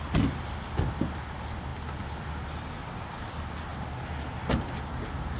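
Car doors shutting: a sedan door slams about half a second in, and a pickup truck's door shuts about four and a half seconds in, with two lighter knocks in between. A steady low rumble runs underneath.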